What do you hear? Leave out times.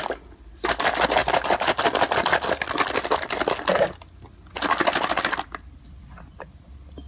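A bottle of Elmer's school glue topped up with water being shaken hard in four bursts, the liquid sloshing and rattling inside.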